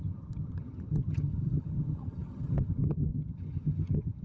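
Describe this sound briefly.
Piton de la Fournaise's lava fountains erupting.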